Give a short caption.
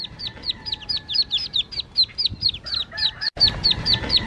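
Muscovy ducklings peeping.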